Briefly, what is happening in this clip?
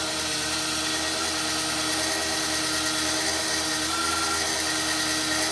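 Mini wood lathe running at steady speed while a cutter held in a cross-slide vise shaves the spinning blank, a whine over a cutting hiss.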